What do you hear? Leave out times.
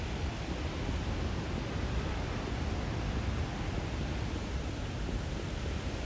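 Niagara Falls' water pouring down: a loud, steady rushing noise, heaviest in the low end, with no breaks.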